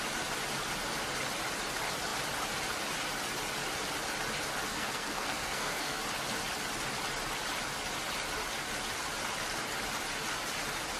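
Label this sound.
rain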